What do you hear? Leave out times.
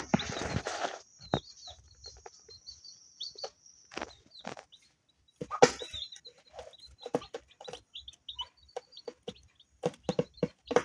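A naked-neck mother hen clucking in short repeated notes and tapping her beak on a plastic lid as she picks at rice grains, calling her chicks to food, while the chicks peep thinly and high.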